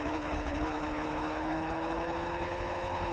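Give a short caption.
Suzuki GSX-R 750 inline-four engine heard from onboard at racing speed, its pitch climbing and falling with the throttle and gear changes.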